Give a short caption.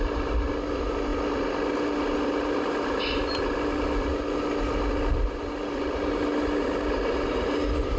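Radio-controlled model excavator working.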